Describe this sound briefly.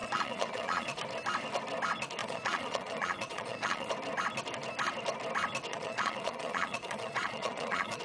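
YH BNX2 automatic wire stripping, cutting and twisting machine running steadily.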